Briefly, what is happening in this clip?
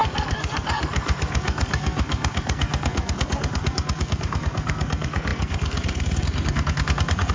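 Kubota ZT 155 DI walking tractor's single-cylinder diesel engine running with a fast, even chugging, working under load with the tractor bogged in deep mud.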